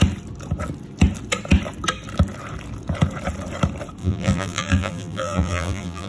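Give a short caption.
Metal potato masher working soft, wet mashed potatoes in a pot.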